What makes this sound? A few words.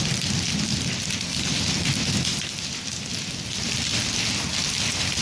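thunderstorm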